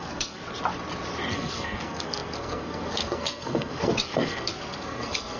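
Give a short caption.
Dogs licking their emptied plastic food bowls, with irregular clatters and knocks as the bowls are nosed and slide across a hard floor.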